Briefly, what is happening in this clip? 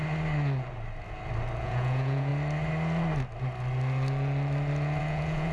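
Open-wheel formula race car's engine, heard onboard, revving up and down repeatedly as the car is driven hard, its pitch climbing under acceleration and dropping sharply several times as the throttle is lifted. A steady hiss of tyre spray off the wet surface runs underneath.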